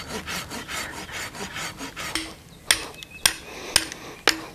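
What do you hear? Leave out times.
Fiskars X7 hatchet chopping into a green sapling.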